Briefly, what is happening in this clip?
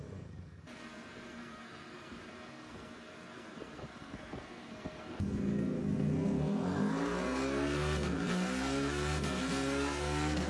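Honda RS150 motorcycle's single-cylinder engine through an aftermarket exhaust.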